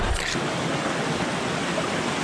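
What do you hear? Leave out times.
Creek water flowing in a steady, even rush.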